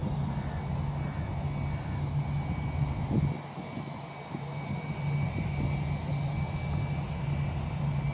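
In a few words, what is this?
jet engine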